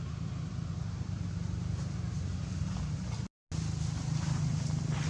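Steady low rumbling hum with a hiss above it, cutting out completely twice for a moment.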